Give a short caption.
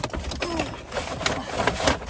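Paper shopping bags rustling and crinkling as they are grabbed and moved about inside a car, with irregular small knocks and brushing from the handling.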